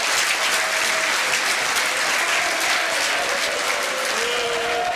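Large crowd applauding: dense, steady clapping with a few voices cheering over it.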